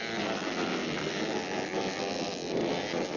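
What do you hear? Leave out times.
Several modified 125cc four-stroke underbone motorcycles racing, their engines revving up and down and overlapping without a break.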